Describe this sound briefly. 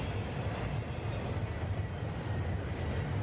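Double-stack intermodal freight cars rolling steadily past on the rails, a continuous noise of wheels on track.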